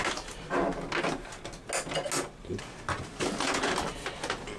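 Plastic casing of a 19-inch Iiyama Vision Master Pro 454 CRT monitor knocking and scraping as it is turned around by hand on a table, with two sharp knocks about two seconds in.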